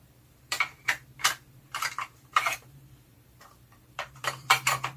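Clicks and taps from hands working a Polaroid Land Camera Swinger Model 20: a few spaced clicks, a pause, then quicker clicking near the end.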